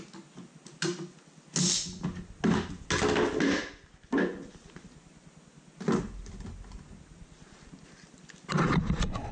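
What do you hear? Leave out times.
Plastic irrigation valve box and its lid being handled close by.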